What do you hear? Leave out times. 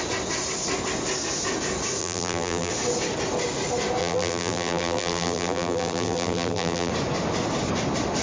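760 mm narrow-gauge forest-railway steam locomotive working past, its exhaust chuffing in a steady beat with a hiss of steam.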